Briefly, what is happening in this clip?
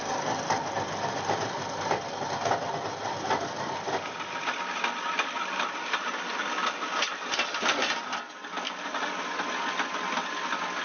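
Workshop machinery running steadily, with frequent short metallic knocks and clatter over the top.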